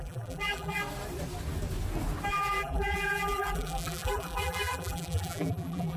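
Vehicle horns honking in street traffic over a steady low traffic rumble: a short toot about a second in, longer blasts from about two and a half to three and a half seconds, and another shortly before five seconds. A single sharp knock near the end is the loudest sound.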